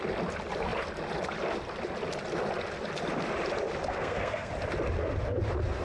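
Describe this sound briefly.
Seawater rushing and splashing against a surfboard, heard from a microphone on the board, with wind buffeting the microphone.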